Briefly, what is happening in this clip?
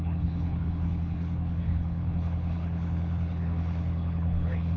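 Large military truck's engine idling steadily, a deep even drone.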